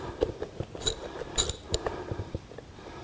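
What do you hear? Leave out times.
Small ratchet and socket working loose 10 mm hub bolts out of a balloon-tire wheel.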